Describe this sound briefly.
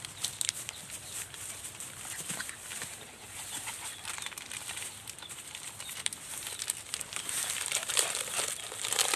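Puppies scuffling and rustling over grass and dry leaves.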